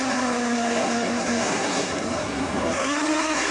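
Drag race cars' engines revving hard at the burnout box, the pitch climbing, falling back and climbing again.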